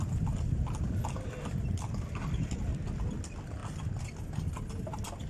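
Horse's hooves clip-clopping on a paved street as it pulls a horse-drawn carriage (calèche), with a steady low rumble underneath.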